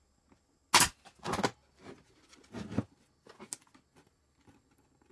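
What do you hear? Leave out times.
Pneumatic brad nailer driving 18-gauge brads into plywood.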